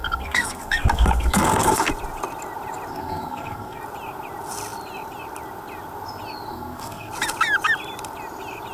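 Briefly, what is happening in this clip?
Bluebird moving about inside a wooden nest box, rustling the twig nest and brushing the walls with its wings.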